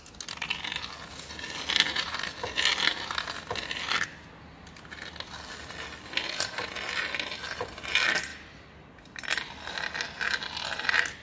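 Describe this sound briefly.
Hand deburring tool scraping the machined edges of a steel hydraulic cylinder head in short, irregular strokes.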